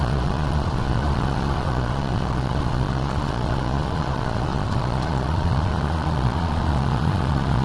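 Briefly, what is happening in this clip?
Steady engine and road rumble heard from inside a car cruising at motorway speed, a low, even drone with a faint hum.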